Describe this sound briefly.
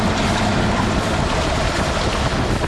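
Bass boat's outboard motor running steadily at low speed, with wind buffeting the microphone and water washing against the hull.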